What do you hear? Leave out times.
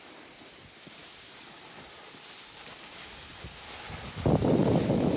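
Snowboard sliding over packed snow: a steady scraping hiss that grows louder.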